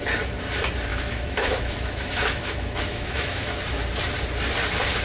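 Plastic bag and bubble wrap crinkling and rustling as a boxed vinyl figure is unwrapped by hand, with a few short crackles in the first three seconds, the loudest about one and a half seconds in.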